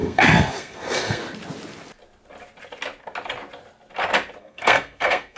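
Mortice lock in a wooden door being worked to test it: two solid knocks right at the start, then, after a break, a run of about six sharp clicks from the latch and bolt.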